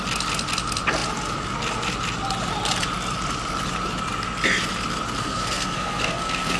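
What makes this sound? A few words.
camera shutter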